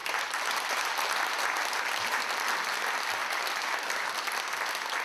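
Audience applauding: many hands clapping, breaking out all at once and then holding steady.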